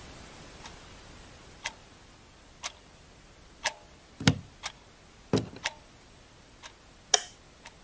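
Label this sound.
clock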